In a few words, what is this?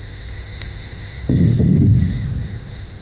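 crickets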